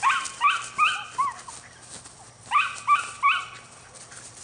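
Nine-week-old Belgian Malinois puppy barking in high-pitched yips: a run of four quick yips, then about a second later a run of three more.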